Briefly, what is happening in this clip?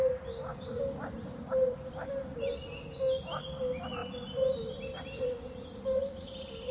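Swamp ambience: frogs calling in a steady, low trilling chorus.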